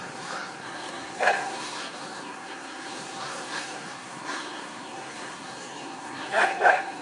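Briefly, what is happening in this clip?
Small terrier barking in short, sharp barks.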